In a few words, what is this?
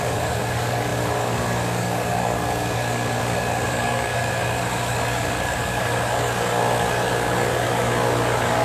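aircraft engine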